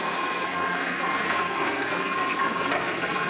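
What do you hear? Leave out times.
Marion Model 21 electric shovel working the bank: a steady hum under the whine of its electric motors and the grinding of its gears and drums.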